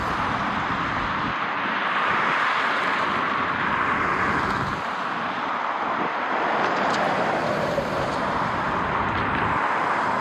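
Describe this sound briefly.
Jet aircraft engine noise: a loud, steady rush that swells and eases in slow waves.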